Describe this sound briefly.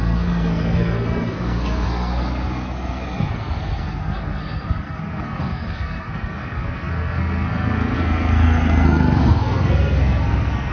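Road traffic: cars passing on a multi-lane road.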